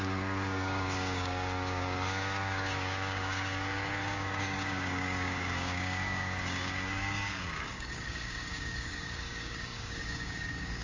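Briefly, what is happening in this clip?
Small engine of a walk-behind mini tiller (cultivator) idling steadily.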